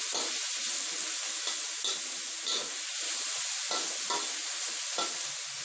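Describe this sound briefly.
Sliced pork sizzling in hot oil and garlic in a wok, stirred with a spatula that scrapes and clicks against the pan at irregular moments.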